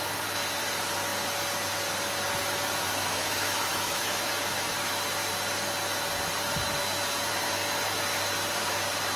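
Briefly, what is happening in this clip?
Parkside PWD 20 A1 1300-watt wet and dry vacuum cleaner switched on and running steadily.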